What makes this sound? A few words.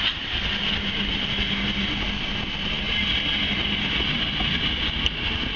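steam train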